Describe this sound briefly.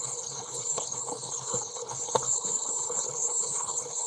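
Common swifts calling inside a nest box.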